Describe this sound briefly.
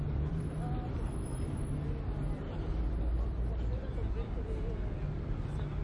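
Street ambience of a busy pedestrian promenade: indistinct chatter of passers-by over a steady low rumble.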